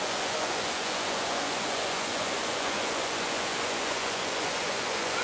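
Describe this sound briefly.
Water of Edessa's Double Waterfall tumbling over stepped rock ledges: a steady, even rushing.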